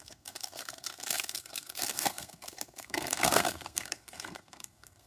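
Plastic wrapper of a Bowman Chrome baseball card pack crinkling and tearing as it is handled and ripped open by hand, loudest about three and a half seconds in.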